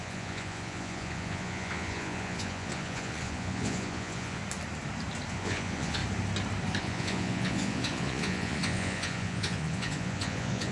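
Crab omelette frying in a wok over a flaming charcoal stove: a steady low rumble of fire and frying, with frequent irregular clinks and scrapes of the metal ladle and spatula against the wok.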